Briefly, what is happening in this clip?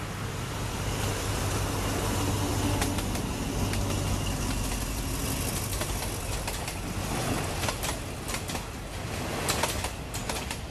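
Road traffic at a railway level crossing: car and motorcycle engines running.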